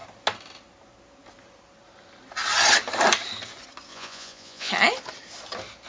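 Sliding paper trimmer cutting through kraft cardstock. A couple of sharp clicks as the sheet and blade carriage are set, then a loud rasping scrape of the carriage drawn along the rail about two and a half seconds in, and a shorter scrape near the end.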